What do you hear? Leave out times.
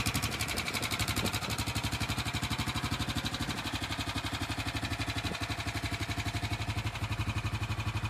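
Small 301cc single-cylinder gasoline engine of a converted utility cart running steadily at idle.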